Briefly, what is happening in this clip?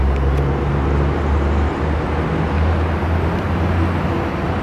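Steady outdoor urban rumble and noise.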